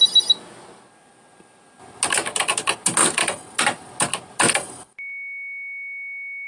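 Keys typed in quick bursts on an old computer keyboard, then a steady high modem tone begins. About two seconds later a lower second tone joins it: the answer and originate tones of a 300-baud modem connecting.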